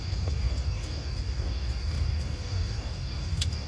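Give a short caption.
Steady high-pitched insect drone over a low rumble, with a few faint clicks.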